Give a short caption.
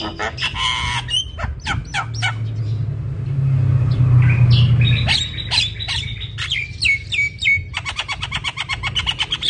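Javan myna singing a varied run of chirps, falling whistled notes and harsh squawks.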